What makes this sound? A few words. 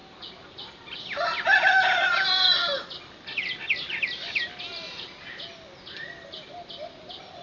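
chicken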